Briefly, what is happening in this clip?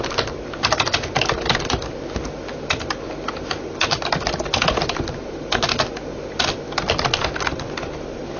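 Computer keyboard typing: clusters of quick keystrokes in short irregular bursts with pauses between them.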